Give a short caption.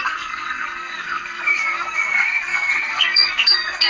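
Caged domestic canaries singing: a continuous run of rolling trills and chirps.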